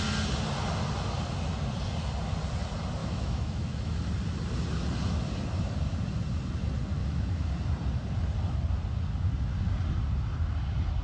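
Jet engines of an Avianca cargo plane at takeoff power on departure: a loud, steady, deep rumble.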